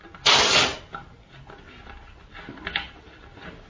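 A short hiss of air, about half a second, escaping from a bicycle tyre valve as the electric pump's hose is unscrewed from it, costing the tyre about 2 psi.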